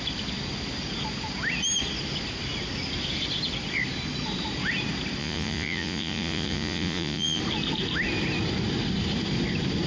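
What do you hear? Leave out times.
Wild birds giving scattered short, rising chirps and whistles over a steady high thin hum.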